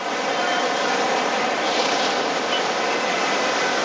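Sea surf breaking against a seawall, a steady loud rushing noise, mixed with road traffic passing along the seafront.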